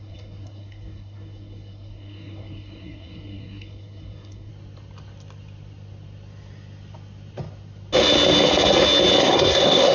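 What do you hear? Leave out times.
Electric hand mixer beating cake batter in a stainless steel bowl.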